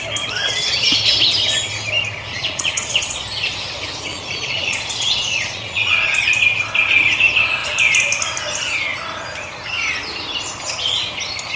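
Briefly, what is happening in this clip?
Several songbirds singing and calling together in woodland, a dense, continuous mix of overlapping high chirps and quick phrases.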